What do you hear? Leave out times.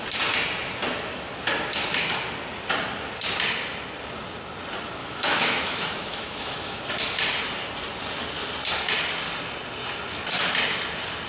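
Specialized Stumpjumper mountain bike drivetrain being tested for shifting: the chain runs over the spinning rear cassette while the rear derailleur shifts it from cog to cog.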